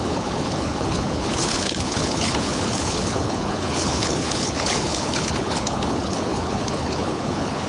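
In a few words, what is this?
fishing net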